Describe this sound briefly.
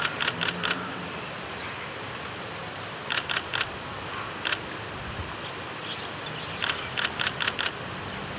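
Camera shutters firing in rapid bursts of a few clicks each, about five bursts, over a steady background hiss.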